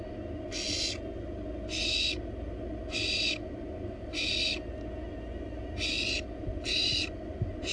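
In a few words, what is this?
barn owl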